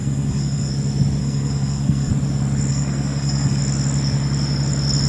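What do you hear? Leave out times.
Farm tractor engine running at steady working revs, with a high-pitched whine over it, growing louder as the machine draws nearer.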